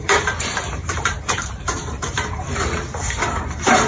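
Two Cane Corsos eating from stainless-steel bowls: irregular clicks and knocks of teeth, tongues and food against the metal.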